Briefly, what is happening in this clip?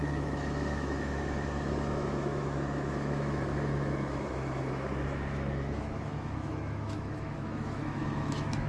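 Outboard motor of a small river boat running steadily as it travels along the river, its pitch stepping up and down a few times.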